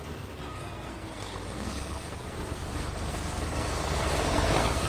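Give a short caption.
John Deere 4255's turbocharged six-cylinder diesel at full throttle pulling a tractor-pull sled.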